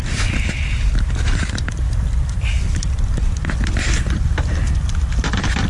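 Wind buffeting the microphone as a steady low rumble, with scattered knocks and rustles. The plastic lid of a cooler is snapped shut about five seconds in.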